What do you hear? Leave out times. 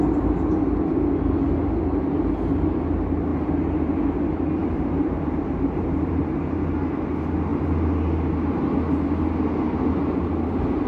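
Madrid Metro train approaching through the tunnel and pulling into the station.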